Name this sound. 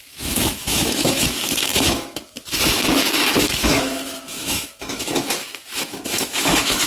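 bubble wrap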